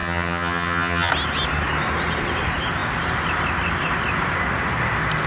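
Small birds chirping in the open: a cluster of high chirps about half a second in, then a run of short, high, downward-slurred notes, over a steady low background hiss.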